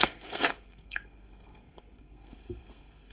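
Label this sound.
eating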